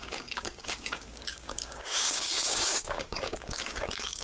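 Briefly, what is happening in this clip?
Close-miked chewing of Chapagetti black-bean noodles and green onion kimchi: a steady run of wet mouth clicks and crunching bites.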